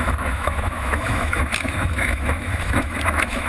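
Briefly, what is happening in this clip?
Sea water rushing and splashing over a GoPro camera housing mounted on a surfboard as it moves through whitewater, with a steady low rumble of water buffeting the case.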